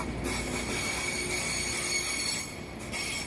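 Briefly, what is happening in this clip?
Transport for Wales Class 197 diesel multiple unit running under power as it passes close and draws away, its diesel engines giving a steady low rumble.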